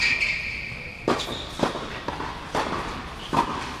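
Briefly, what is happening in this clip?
Tennis rally on an indoor hard court.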